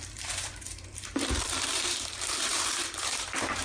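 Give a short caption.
Cardboard box being opened, with scattered clicks and scrapes as a box cutter and the flaps are worked.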